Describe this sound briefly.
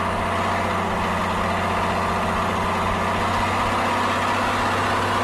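Mitsubishi 6D16 inline-six diesel engine of a boat under way.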